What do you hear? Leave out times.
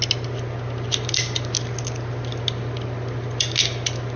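7.62x25 Tokarev brass cartridges clicking against each other as they are turned over in the fingers: a scattering of small sharp clicks.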